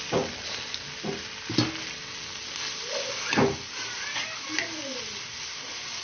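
Cut okra sizzling in hot oil in a metal pan, stirred with a metal slotted spoon that scrapes and knocks against the pan several times, loudest about three and a half seconds in.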